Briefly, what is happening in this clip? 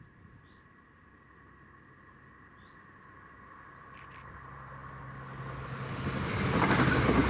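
Arriva CrossCountry Class 170 Turbostar diesel multiple unit approaching and passing at speed. A steady whine and engine hum grow louder.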